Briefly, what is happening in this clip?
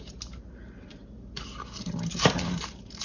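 Chef's knife cutting through scallions on a wooden cutting board: a few sharp knocks of the blade on the board.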